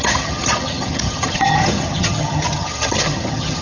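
Pickleball rally: sharp hollow pops of the plastic ball off paddles and the concrete court, about seven in four seconds at uneven spacing, the loudest one with a brief ring.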